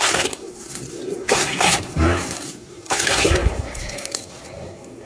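Water poured from a plastic basin splashing onto freshly sown garden soil to water it, in three surges about a second and a half apart, tailing off near the end.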